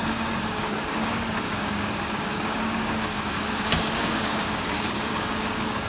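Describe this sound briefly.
Engine of the machine working the hydraulic crane and clamshell grab running steadily, a constant hum with no revving.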